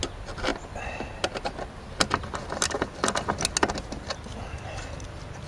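Irregular sharp metallic clicks and taps from a ratchet wrench and the loosened bevel pivot of a compound miter saw being handled. The clicks come thickest between about one and a half and three and a half seconds in and thin out after that.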